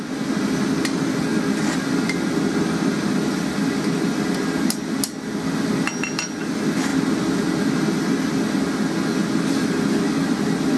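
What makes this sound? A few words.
hammer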